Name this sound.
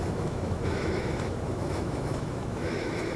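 breathing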